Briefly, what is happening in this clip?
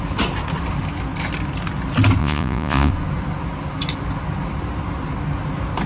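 Knocks and thumps of a rifle range bag and gear being handled on a shooting bench.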